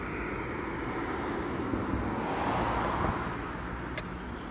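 A car driving past on the street, the rush of its tyres and engine swelling to a peak about three seconds in and then fading, over a steady low traffic hum.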